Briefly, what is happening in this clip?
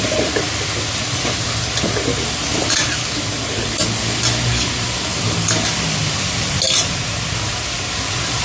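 Cut elephant ear (taro) stems frying in a pan of hot oil and spice paste as handfuls are dropped in.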